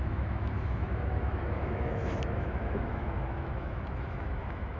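Steady low rumble of outdoor background noise with no single clear source and no speech.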